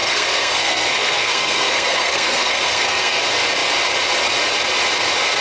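Steady hiss of radio static from a spirit box, a radio sweeping continuously through stations.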